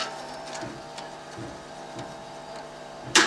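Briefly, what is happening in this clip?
35 mm film projector running: a steady mechanical hum and whirr with irregular clicks and a few sharper knocks.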